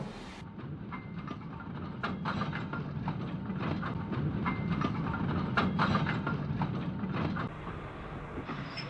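Train running on rails, with a low rumble and irregular clicks and rattles of the wheels over the track.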